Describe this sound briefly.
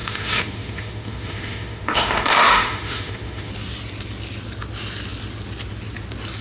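Plastic slime containers and their lids being handled and opened, giving scattered crinkling and crackling with long quiet gaps.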